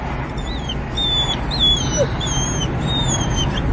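A dog whining in a run of short, high, wavering whimpers, over the steady low rumble of the car.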